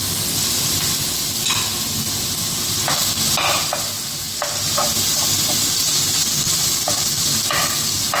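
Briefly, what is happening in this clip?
Diced raw chicken breast frying with onion in olive oil in a pan, a steady sizzle, with a spatula stirring and tapping against the pan at irregular intervals.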